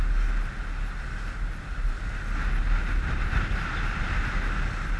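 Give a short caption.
Wind buffeting the microphone on an inflatable coach boat under way, over a steady drone that is likely its outboard motor and the wash of water along the hull.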